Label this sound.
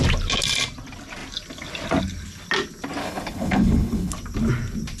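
water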